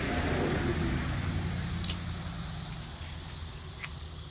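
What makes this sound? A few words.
road traffic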